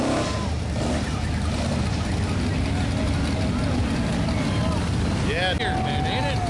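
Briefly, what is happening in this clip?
Big-engined lifted mud trucks running loud and steady.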